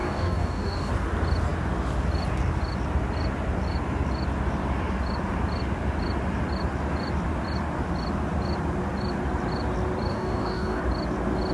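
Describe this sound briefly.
Lakeshore outdoor ambience: a steady low rumble.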